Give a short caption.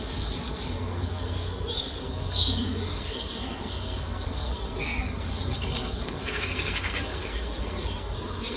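Garden birds chirping and calling, faint and scattered, over a low steady rumble.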